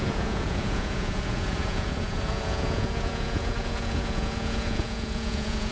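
3DR Solo quadcopter's four electric motors and propellers humming steadily in flight, heard from the camera mounted on the drone, the pitch drifting slightly as it manoeuvres. A low, uneven rumble runs beneath the hum.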